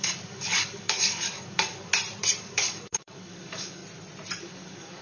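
Steel spoon scraping and stirring thick khova (milk cooked down to a paste) around a stainless steel pan, a quick scrape every half-second or so. After a brief break about three seconds in, two more scrapes or taps follow, over a steady low hum.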